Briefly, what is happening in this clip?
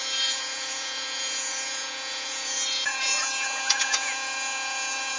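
Combination jointer-thickness planer running with a steady motor hum.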